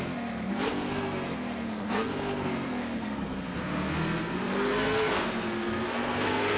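Vehicle engine accelerating hard through the gears, its pitch climbing and dropping back at shifts about a half and two seconds in, then rising and falling more slowly before cutting off suddenly.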